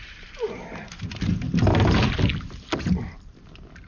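Knocks and thuds on a plastic fishing kayak's hull, with water moving around it, while a bass is played on a spinning rod; the loudest thud comes about two seconds in, with a smaller one about a second later.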